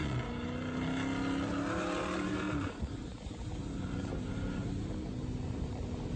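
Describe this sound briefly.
Car engine heard from inside the cabin.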